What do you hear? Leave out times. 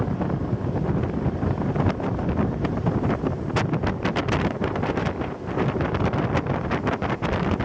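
Wind rushing over the microphone with the steady rumble of a moving train, scattered with short sharp clicks.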